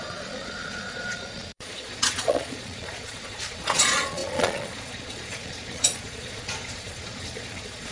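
Metal tools and small parts of an old Honda Cub motorcycle clinking and knocking as it is taken apart by hand: a scattering of sharp clinks, the loudest cluster about three and a half seconds in.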